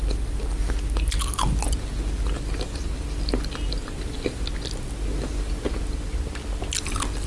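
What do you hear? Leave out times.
Close-miked wet chewing and mouth smacks of someone eating oxtail tagine and bread with their fingers, with short clicks scattered through.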